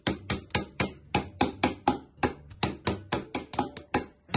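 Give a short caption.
A wooden rolling pin pounding Oreo biscuit wafers in a plastic zip-lock bag on a wooden table, crushing them.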